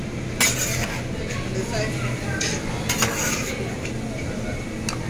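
Hibachi chef's metal spatula clinking and scraping against the steel griddle and a metal tray. A handful of sharp clinks, the loudest about half a second in, over a steady background din.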